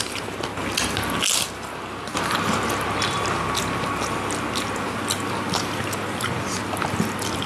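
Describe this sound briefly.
Close-miked eating: a mouthful of rice with dal and curry being chewed.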